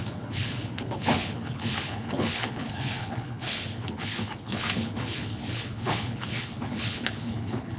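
Rhythmic scraping strokes, roughly two a second, from hand work on an arc-welding electrode holder, over a steady low hum. The strokes thin out and fade about seven seconds in.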